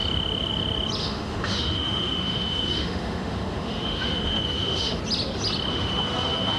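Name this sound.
insect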